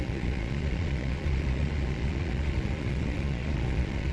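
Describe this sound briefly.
Steady low rumble and hum of an empty underground metro platform deep in a concrete tunnel, with no train passing.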